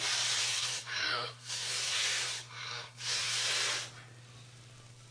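Terry-cloth towel rubbed over a face in about five strokes, a rough scrubbing hiss that stops about four seconds in.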